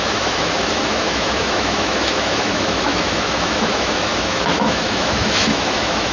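Steady background hiss with quiet eating at a table, and a few short knocks and clicks of dishes being handled, the loudest about four and a half seconds in.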